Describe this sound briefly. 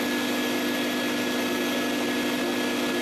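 Vutek UV-curable flatbed printer running as it prints on a rigid sign board: a loud, steady machine drone with a constant hum under it.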